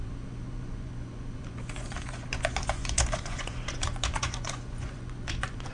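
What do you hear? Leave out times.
Typing on a computer keyboard.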